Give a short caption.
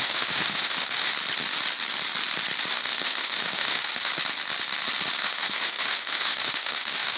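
Helios Fantasy Island ground firework fountain burning: a steady hiss of sparks thick with fast crackling.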